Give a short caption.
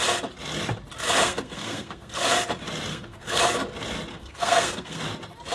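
Pulley tackle (katrol) creaking and rasping under load as the hull is hauled by hand, in a fast, even rhythm of repeated strokes.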